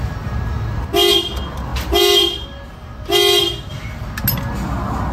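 Toyota Land Cruiser's car horn giving three short toots about a second apart, set off by hand at the bare steering column during a horn test with the steering wheel removed.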